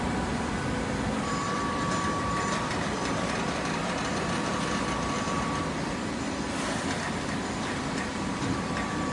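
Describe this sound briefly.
Automatic horizontal hydraulic baler running: a steady machine hum with a few held tones that fade in and out.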